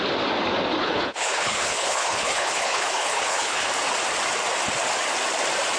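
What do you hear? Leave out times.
Wind rumbling on the microphone.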